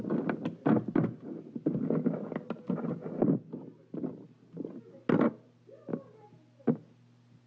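Canned dog food being portioned into stainless steel dog bowls: a quick, irregular run of knocks and clatter against the metal bowls, thinning out about three and a half seconds in, with one louder knock a little later.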